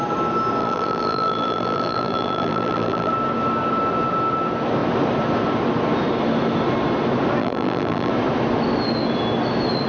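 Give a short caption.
Kyushu Shinkansen N700-series train pulling in along the platform and braking to a stop: a steady rumble and hiss of the moving train.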